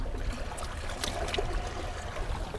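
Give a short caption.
Water lapping and trickling among the granite boulders of a rock jetty at the waterline, with wind rumbling on the microphone.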